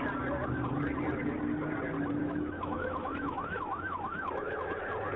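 Police siren in rapid yelp mode, its pitch sweeping up and down about three times a second, over engine and road noise during a pursuit. A steady low hum sits under it in the first half.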